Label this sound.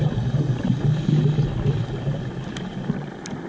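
scuba bubbles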